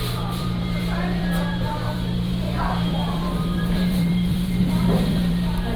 九井路, Lieyu Township - Walking in the Street
In the street, Birds singing, Traffic Sound, Market, Garbage truck
福建省, Mainland - Taiwan Border, 4 November 2014